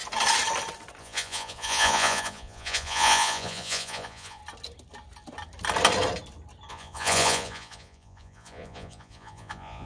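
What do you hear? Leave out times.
Hand-pulled chain hoist lifting a log.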